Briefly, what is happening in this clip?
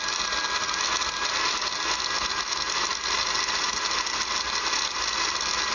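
Vintage countertop blender running on a dry load of tortilla chips.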